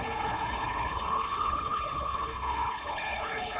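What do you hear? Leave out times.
Madrid fire engine sirens.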